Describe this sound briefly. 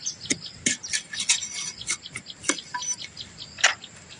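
Machete splitting and shaving green bamboo into thin strips: many sharp cracks and taps as the blade works down the cane and the strips split.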